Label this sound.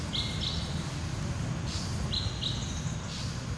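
bird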